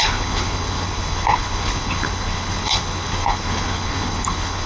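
Four or five faint, sharp clicks at uneven spacing from someone working a computer, over a faint steady electrical hum.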